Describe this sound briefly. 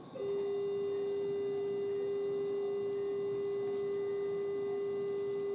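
Electrosurgical generator's activation tone.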